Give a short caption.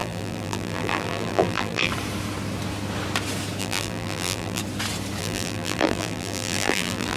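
Hands handling a plastic-film-covered balsa tailplane on a wooden workbench: light rustling with a few sharp clicks and taps, over a low steady hum.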